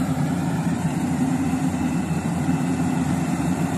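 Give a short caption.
Yanmar AW70V rice combine harvester's diesel engine running.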